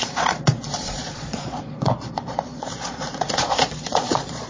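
Paper note being peeled off a colouring-book page: irregular crackling and scraping of paper, with a few sharp clicks.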